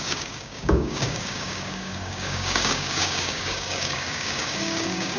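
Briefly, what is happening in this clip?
A plastic colander clattering against a stainless steel sink.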